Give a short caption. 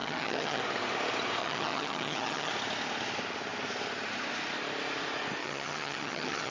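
Jet engines of a Boeing 737-type twin-turbofan airliner running as it rolls slowly along the runway: a steady, even rushing noise.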